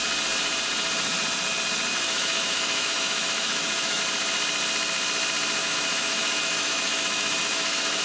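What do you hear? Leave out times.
Belt grinder running steadily, with a steel workpiece being ground against the abrasive belt over the contact wheel: a constant hiss of grinding over a steady motor whine.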